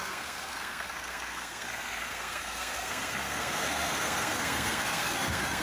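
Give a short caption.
Off-road car engine working through a deep muddy puddle, with water and mud splashing and a few knocks.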